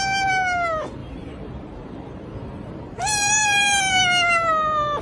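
A kitten gives two long, drawn-out meows of about two seconds each, the pitch sinking slowly through each one, with a short pause between them.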